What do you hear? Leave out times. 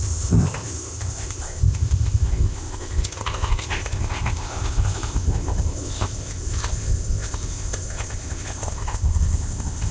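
Outdoor ambience: a steady high drone of insects over a constant low rumble, with faint sounds of a dog moving about.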